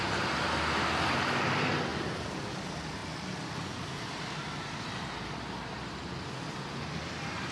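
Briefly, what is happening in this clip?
Road traffic passing close by.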